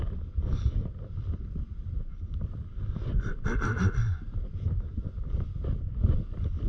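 Wind rumbling against a body-worn camera's microphone while the wearer slides across snow, with irregular crunching and a brief hiss of snow about three and a half seconds in.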